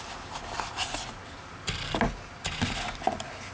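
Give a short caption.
Hands rummaging in a cardboard box and handling the packaging inside: light rustling with scattered small clicks and taps.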